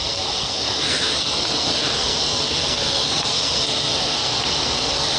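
Steady high buzzing chorus of insects, with a few faint ticks.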